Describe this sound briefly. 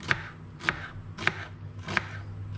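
Kitchen knife cutting a red onion into thick chunks on a plastic cutting board.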